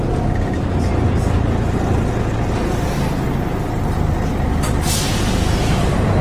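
Volvo B10BLE bus's rear-mounted six-cylinder diesel engine running with a steady low rumble, heard from inside the passenger cabin. About five seconds in, a click and a short hiss of released air from the air brakes.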